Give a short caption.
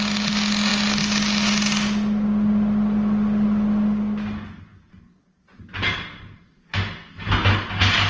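Wire-feed welder arc crackling steadily while welding a steel truss onto a Sterling 10.5 rear axle housing.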